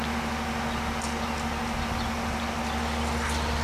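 A steady low hum with a constant tone under it, and a few faint clicks near the end.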